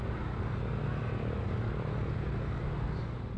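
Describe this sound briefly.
Steady low rumble of aircraft engines.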